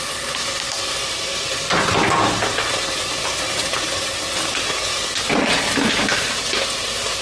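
Chicken fajita strips sizzling steadily in a frying pan. A few clicks and two louder bursts of handling noise, about one and a half and five and a half seconds in, come from the microwave door being opened and a plastic rice pouch being set inside.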